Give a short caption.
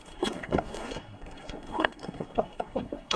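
Water slapping and splashing irregularly against the side of an inflatable dinghy, with small splashes from a hand held in the water and occasional knocks on the boat.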